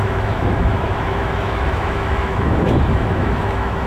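Steady outdoor background noise: a low rumble with a faint steady hum, and no distinct events.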